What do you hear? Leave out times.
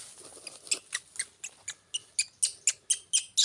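Baby monkey crying.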